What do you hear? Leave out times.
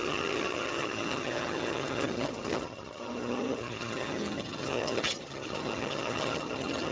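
Porsche race car engine heard from inside the cockpit at racing speed. The pitch climbs repeatedly as it pulls through the gears.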